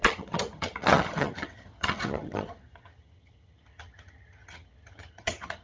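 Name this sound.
toy packaging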